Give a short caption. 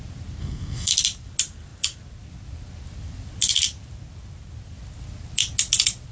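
Electromechanical flip-segment seven-segment display clicking as its coil-driven segments flip over.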